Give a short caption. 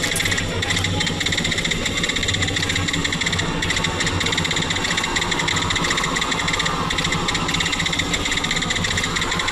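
Dense, very rapid clicking and buzzing noise over a steady low hum.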